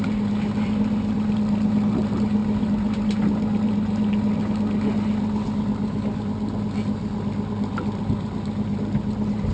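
Evinrude 150 outboard motor idling with a steady, even hum.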